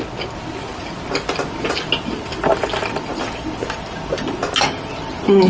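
Soft close-up eating sounds: scattered small clicks and wet ticks from a plastic fork and wooden spoon in a glass bowl of ramen and from chewing, with a sharper click shortly before the end. A short hummed "mm" closes it.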